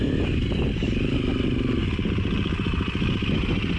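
Trail motorcycle engines running steadily, one bike riding up the lane and drawing closer.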